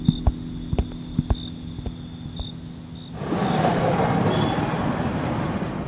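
Crickets chirping, a steady high trill with regular pulses over a low steady hum, with a few faint clicks. About three seconds in it cuts abruptly to a broad, even wash of city ambience.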